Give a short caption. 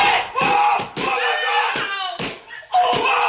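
A man yelling loudly and hoarsely, with a run of sharp smacks and thuds as he scuffles.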